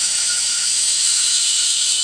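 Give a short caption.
A 2x72-inch Coote belt grinder running, its abrasive belt grinding a knife blade pressed against the slack part of the belt to thin the blade: a steady hiss with a thin, even whine.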